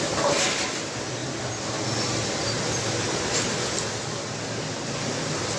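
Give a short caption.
Steady hiss and bubbling of fish deep-frying in oil in large karahi woks, with a few knocks of a cleaver chopping fish on a cutting board.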